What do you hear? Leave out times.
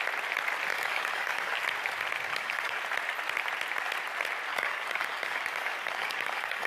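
A large audience applauding: a dense, steady standing ovation of many hands clapping.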